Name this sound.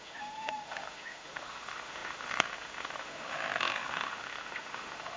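animal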